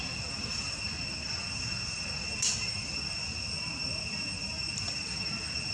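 Steady, high-pitched insect drone, like crickets calling, held on one unchanging note. A single sharp click cuts in about two and a half seconds in.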